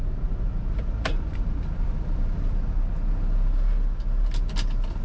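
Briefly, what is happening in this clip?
Fuso Canter light truck's diesel engine running with a low, steady rumble heard from inside the cab as the truck rolls slowly. A few sharp clicks sound over it.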